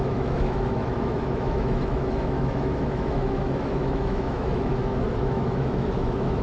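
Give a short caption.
Mahindra tractor's diesel engine running steadily under load, pulling a chisel plow through rough ground, heard from inside the closed cab.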